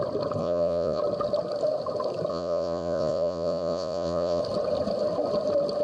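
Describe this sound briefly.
Scuba diver breathing through a regulator underwater.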